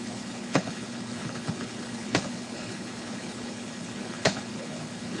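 A few isolated computer keyboard key clicks, spaced irregularly over several seconds, over a faint steady hum and hiss.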